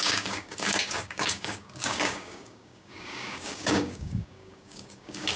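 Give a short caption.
Hands squeezing and folding a large mass of glossy slime: sticky squelches and sharp pops as air pockets burst.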